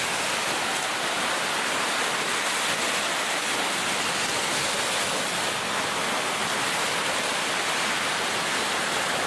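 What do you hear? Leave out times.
Ocean surf: small waves breaking and washing up a sandy beach in a continuous, fairly steady rush of water.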